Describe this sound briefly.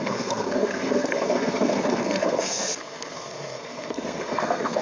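Scuba diver breathing through a regulator underwater.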